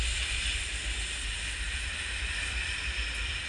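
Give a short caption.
Steam-hauled passenger train of coaches behind LMS Princess Royal Pacific No. 46201 'Princess Elizabeth' running into a station.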